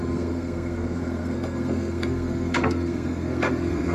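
New Holland LS160 skid steer's engine idling steadily, with a few sharp metallic clicks in the second half as hydraulic hoses with flat-face couplers are uncoupled.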